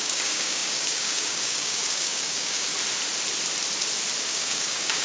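Steady downpour of artificial indoor rain in the Rain Room installation, water falling from the ceiling and splashing on the floor, with a few separate drips standing out; it fades out near the end.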